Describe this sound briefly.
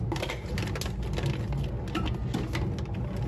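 Scattered light clicks and taps over a steady low hum.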